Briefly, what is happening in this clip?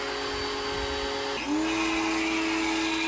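Electric pressure washer running: a steady motor hum with the hiss of the water jet on the bike.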